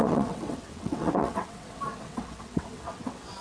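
Light knocks and clicks of a toddler's plastic tricycle being handled and played on, with two louder short sounds, one just after the start and one about a second in, then a few faint ticks.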